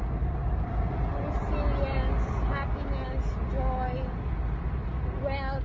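Steady low rumble of a car driving, heard from inside the cabin, with a woman's voice coming and going over it.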